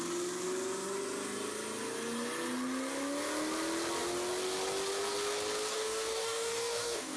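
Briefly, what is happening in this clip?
Twin-turbocharged 5.4-litre V8 of a Ford GT running on a chassis dyno. For the first part it holds steady revs while a high whine falls in pitch.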